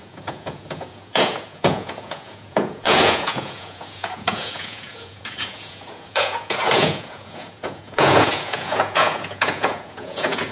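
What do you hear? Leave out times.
Plastic retaining clips of a Peugeot 407 door trim panel snapping loose as the panel is prised off the door with a trim lever.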